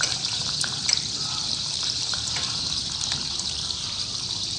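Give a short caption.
Besan-battered cauliflower pakoras deep-frying in hot oil: a faint, steady sizzle with small scattered pops and crackles.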